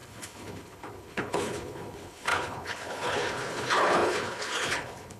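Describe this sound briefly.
Wooden wall panel scraping and knocking against the frame of an elevated box blind as it is lifted and worked into place.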